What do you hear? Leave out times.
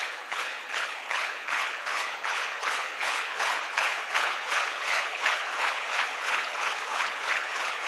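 Audience applauding.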